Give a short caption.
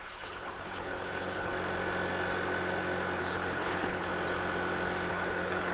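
Kymco scooter engine running at a steady cruise while riding, with wind and road noise.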